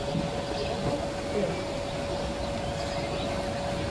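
Outdoor ambience: a steady hiss with a constant faint hum, and faint distant voices now and then.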